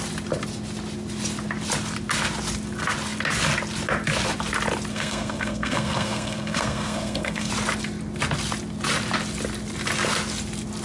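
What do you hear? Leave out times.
Gloved hands mixing and rubbing seasoned raw goat meat with onions and herbs in a glass bowl: irregular soft squishing, clicks and rustles of the meat and plastic gloves, over a steady low hum.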